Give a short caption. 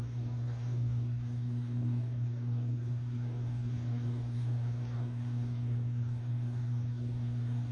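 ATR 72 turboprop engines and propellers at takeoff power, heard inside the cabin.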